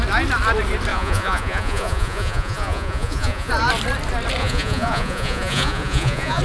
sunday morning, regular flee market on a parking area
soundmap nrw: social ambiences/ listen to the people in & outdoor topographic field recordings